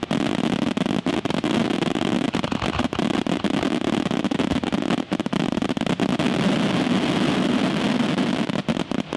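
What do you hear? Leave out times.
Fireworks going off.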